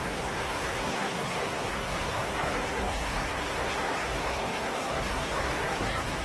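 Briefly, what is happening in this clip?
A hailstorm: dense hail and rain falling hard, a loud, steady hiss in which no single strikes stand out.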